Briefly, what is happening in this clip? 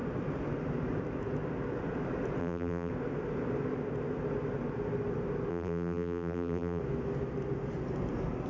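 Car driving at road speed, heard from inside the cabin: a steady mix of engine hum and tyre and road noise.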